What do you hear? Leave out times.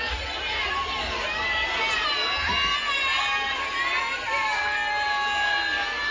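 A crowd of partygoers shouting and cheering, with many voices overlapping continuously.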